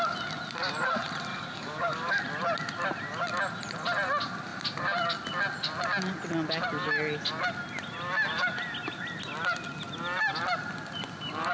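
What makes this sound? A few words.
goose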